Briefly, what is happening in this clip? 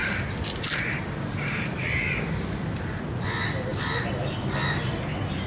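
A cat meowing.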